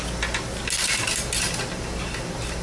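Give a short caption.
Scattered light clicks and rattles of a ring light's mount, stand and cable being handled and fitted together.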